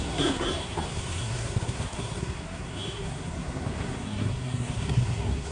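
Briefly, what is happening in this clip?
Road traffic running on and below a bridge, a steady low rumble of passing cars and motorbikes.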